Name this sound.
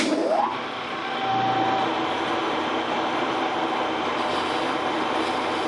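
lathe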